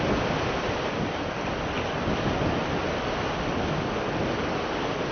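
Sea waves washing in and breaking on low flat rocks along the shore: a steady surf wash that eases slightly midway and swells again near the end.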